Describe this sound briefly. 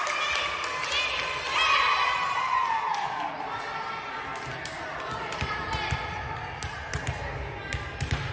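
Volleyball rally: sharp smacks of the ball being served, struck and hitting the hardwood floor.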